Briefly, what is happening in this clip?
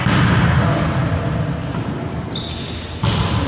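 Volleyball being struck during a rally, three sharp hits that ring in the large gym hall.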